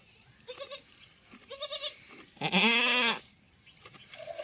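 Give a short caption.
Goat bleating.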